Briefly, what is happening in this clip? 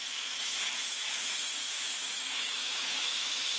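Handheld plasma cutter cutting through a steel pipe ring.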